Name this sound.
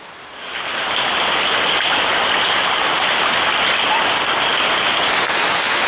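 ambient noise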